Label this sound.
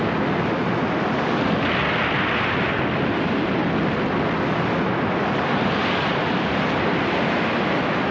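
soundtrack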